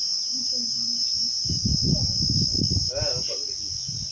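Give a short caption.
Steady high-pitched drone of insects.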